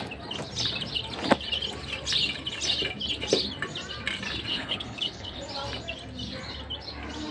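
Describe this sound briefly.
A group of young chicks peeping continuously, many short high peeps overlapping.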